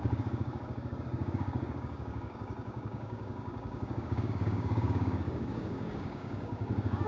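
Motorcycle engine running steadily while riding on the road, with rapid, even firing pulses. A horn sounds briefly near the end.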